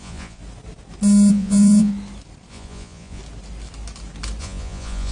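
Two short buzzing beeps back to back, about a second in, each lasting about half a second at one steady pitch. Faint paper rustling and small clicks follow.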